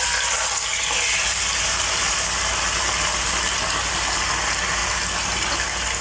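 Raw chicken pieces sizzling loudly in hot cooking oil in a karahi, a steady frying sizzle that eases slightly near the end.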